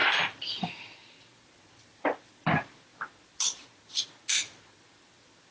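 Utensil scraping and tapping against a measuring cup while scooping sticky peanut butter into it: a string of short scrapes and taps, the first the loudest.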